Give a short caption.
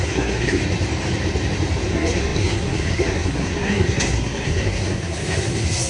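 A freight train of loaded open-top rock hopper cars rolling past close by: a steady loud rumble with the clickety-clack of wheels over rail joints, and brief high wheel squeals now and then.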